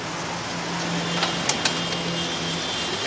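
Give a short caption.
Street traffic noise.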